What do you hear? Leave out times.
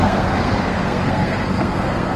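Outdoor road traffic noise: a steady rush of passing vehicles.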